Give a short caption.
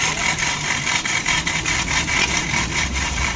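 Small steel stand on metal caster wheels being rolled over rough, gritty dirt ground: a continuous scraping rattle of rapid clicks.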